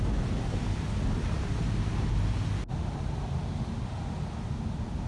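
Steady rushing noise with a brief dropout about two and a half seconds in.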